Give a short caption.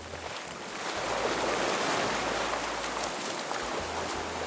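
Shore-break surf breaking and foaming wash rushing around a kayak as it comes in to the beach.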